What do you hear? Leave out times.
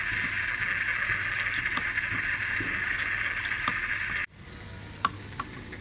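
Water from a small bamboo spout fountain trickling and splashing steadily into a bamboo cup and a tray of pebbles, with a low steady hum underneath.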